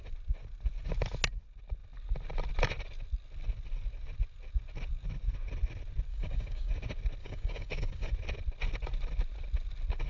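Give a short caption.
Mountain bike riding a dirt singletrack: tyres rolling over dirt and the bike rattling and clicking over bumps, over a steady low rumble.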